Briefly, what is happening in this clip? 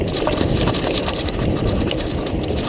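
Mountain bike ridden over loose, rocky singletrack, heard from a camera on the rider or bike: tyres crunching over stones and the bike rattling, with a steady hum and wind noise.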